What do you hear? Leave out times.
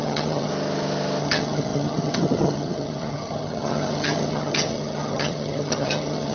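A hammer knocking repeatedly on a husked coconut's hard shell to crack it.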